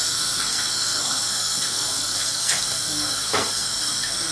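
Dental suction hissing steadily as it draws air through the aspirator tip, with a couple of light clicks about two and a half and three and a half seconds in.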